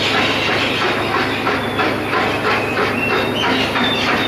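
Ex-LMS Princess Coronation class 4-6-2 no. 46233 Duchess of Sutherland working hard up a gradient, its exhaust beating sharply and evenly at about three beats a second over a steady low rumble.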